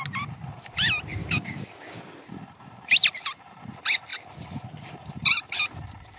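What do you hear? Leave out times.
Rubber squeaky ball squeezed over and over: a string of short, high squeaks with a wavering pitch, coming in irregular bursts and some quick runs.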